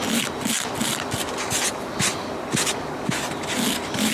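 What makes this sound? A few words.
wire brush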